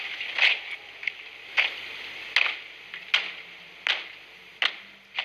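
A slow, steady marching cadence of sharp beats, about one every three-quarters of a second, from ceremonial troops marching in step.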